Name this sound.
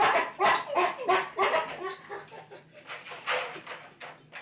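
dog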